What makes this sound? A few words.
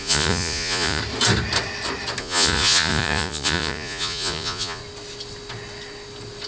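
parts handling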